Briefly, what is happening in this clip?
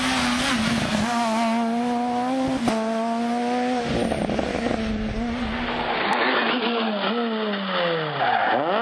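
Rally car engines at full stage pace, their pitch climbing and dropping again and again as the cars accelerate, lift off and change gear through corners.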